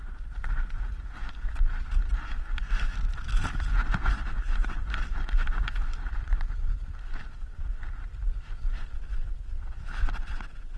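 Rumbling and rubbing of a GoPro strapped to a weimaraner's chest as the dog moves through snow and dry cattails, with crackling and rustling of stiff grass brushing the camera and the dog's fur.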